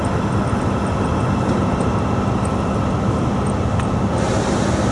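Steady drone of highway traffic and idling trucks: a continuous low hum under an even rush of noise, with no breaks.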